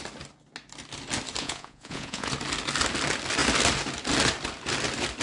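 Paper takeout bag crinkling and rustling as it is handled and opened, loudest in the middle.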